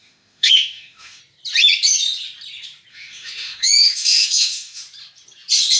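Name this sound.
cockatiel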